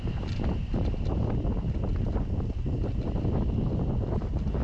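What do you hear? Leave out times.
Wind rushing over the microphone of a camera on a mountain bike riding down a dirt forest trail, with frequent clatter and knocks from the bike going over bumps. A steady high-pitched buzz runs underneath.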